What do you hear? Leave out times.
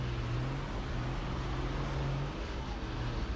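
4WD engine running steadily under heavy load as the vehicle crawls up a steep, rutted dirt hill.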